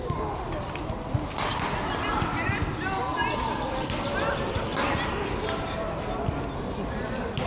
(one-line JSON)
{"title": "Shipilovskiy Proyezd, строение, Moskva, Russia - Evening in the park. 8 years later.", "date": "2019-04-30 18:30:00", "description": "Park, Volleyball, Badminton, Birds, Pedestrians.\nTascam DR-100 MkIII, int. mics.", "latitude": "55.61", "longitude": "37.69", "altitude": "178", "timezone": "Europe/Moscow"}